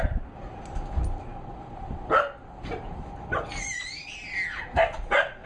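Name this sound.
dog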